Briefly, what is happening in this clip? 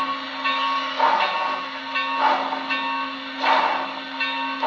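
Steam-locomotive sound from the DCC sound decoder in an HO-scale New York Central 4-6-4 Hudson model.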